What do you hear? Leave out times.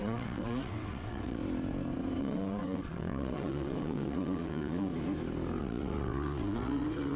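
Dirt bike engine running hard, its pitch rising and falling again and again as the throttle is worked.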